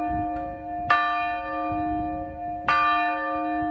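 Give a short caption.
Old bronze church bell rocked by hand.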